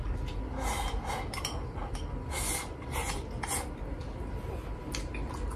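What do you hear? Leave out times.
Eating from a ceramic bowl with chopsticks.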